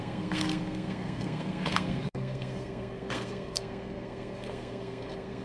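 Steamed sticky rice being turned and spread with a plastic paddle on a plastic-lined tray: a few soft, short rustles and squishes as the rice is worked to let the steam out and cool it, over a steady low hum.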